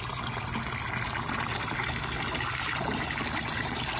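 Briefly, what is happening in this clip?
Running water splashing and trickling as raw chicken feet are rinsed.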